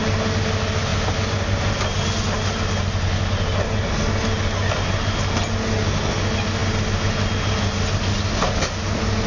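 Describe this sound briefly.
Diesel engines of railroad track-maintenance machines running steadily.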